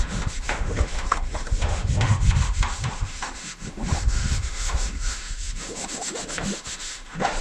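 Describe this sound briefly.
Footsteps crunching over dry, stony ground, with wind rumbling on the microphone and a few faint high chirps.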